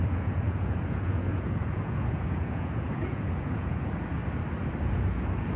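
Steady outdoor background noise: a low rumble under an even rushing hiss, with no distinct events.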